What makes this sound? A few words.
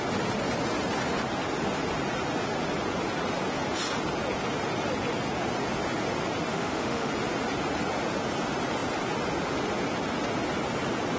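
rushing noise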